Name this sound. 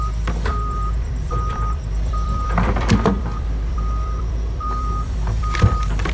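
excavator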